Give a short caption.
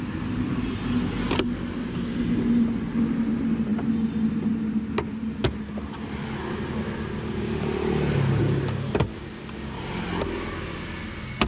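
A motor vehicle's engine running steadily nearby.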